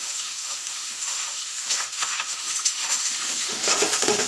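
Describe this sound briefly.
Water running steadily from a garden hose into a stainless steel sink as whole piglet carcasses are washed by hand.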